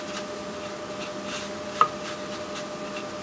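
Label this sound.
paintbrush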